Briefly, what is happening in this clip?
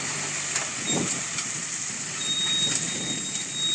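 Off-road 4x4's engine running under load as the truck wades through deep mud and water.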